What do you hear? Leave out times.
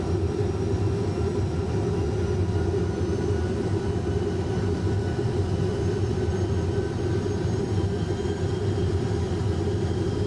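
Steady cockpit noise of an Airbus A320 full flight simulator on approach: a loud, even, low engine-and-airflow drone with faint high whining tones over it.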